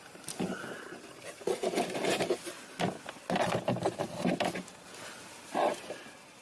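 Irregular plastic clicks, taps and light scrapes from hands working the BMW E36's plastic glove box light housing free, with a screwdriver knocking against the dashboard trim. The sounds come in several short clusters, the sharpest about three to four seconds in.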